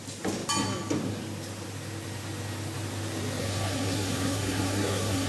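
Automatic AC jack connector assembly machine running: a steady hum, with a short cluster of sharp metallic clacks about half a second in as the tooling and fixture table move.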